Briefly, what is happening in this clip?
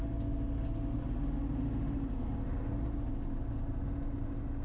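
Bobcat E42 mini excavator's diesel engine running steadily at working speed as the bucket works the dirt, heard from inside the cab with a constant hum.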